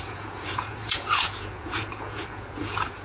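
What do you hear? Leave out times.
Mouth sounds of a person chewing fruit.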